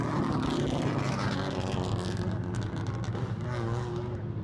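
Engines of a group of stock-class race cars running as they pass close by on an asphalt oval, loud at first and slowly fading as they move away.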